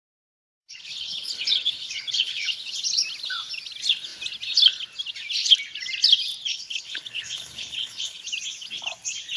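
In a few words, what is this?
chicks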